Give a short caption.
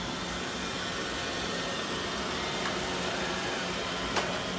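Robot vacuum running.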